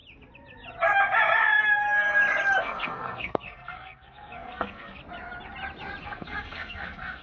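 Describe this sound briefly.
Chickens in a poultry shed.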